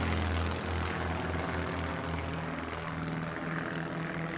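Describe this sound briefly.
Two single-engine propeller planes flying a formation pass overhead: loud engine and propeller drone that drops in pitch as they go by.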